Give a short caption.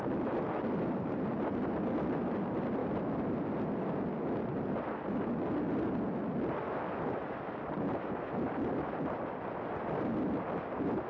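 ATV ridden at road speed, wind rushing and buffeting over the microphone on top of the engine noise.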